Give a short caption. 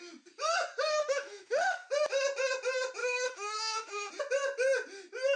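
A man's exaggerated, high-pitched mock sobbing.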